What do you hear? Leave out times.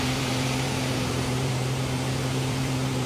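Aerobatic plane's piston engine and propeller droning steadily, heard from inside the cockpit.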